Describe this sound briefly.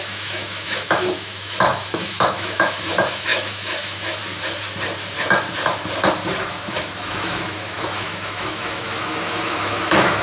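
Wooden spatula stirring and scraping a thick coconut barfi mixture around an aluminium kadhai, with irregular knocks of the spatula against the pan.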